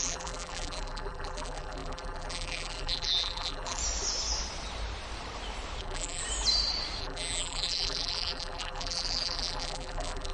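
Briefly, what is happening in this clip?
Birds chirping on and off, short high-pitched calls, over a low steady rumble.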